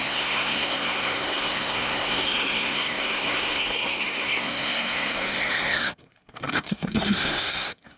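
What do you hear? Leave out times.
Handheld electric core drill with a large hollow core bit boring into soft rock: a steady high motor whine over a grinding hiss, its pitch sagging now and then as the bit bites under load. The sound cuts off suddenly several times and starts again.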